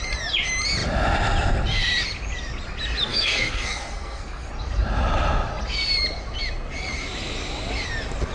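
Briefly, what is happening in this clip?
Mixed birdsong: many birds chirping and whistling.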